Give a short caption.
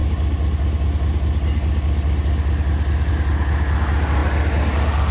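Union Pacific diesel-electric locomotive rolling slowly past, its diesel engine a deep, steady drone.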